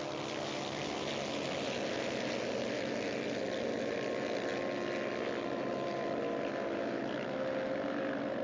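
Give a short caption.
Several motocross bike engines running hard in a race, a steady high-revving drone of overlapping engine notes that rise and fall as the bikes accelerate and ease off.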